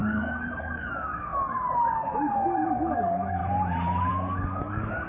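Emergency vehicle siren wailing slowly: it starts falling in pitch about half a second in, bottoms out about three seconds in, then rises again, with a faster warbling siren tone beneath it.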